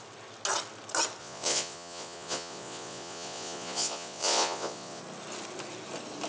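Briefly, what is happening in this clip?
A metal spatula scraping and clinking against a wok while a stir-fry is tossed, in irregular strokes.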